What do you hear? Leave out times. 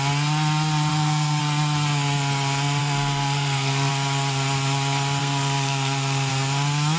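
Two-stroke chainsaw with a long bar running at full throttle while cutting through the trunk of a large tree, its engine note holding steady under load.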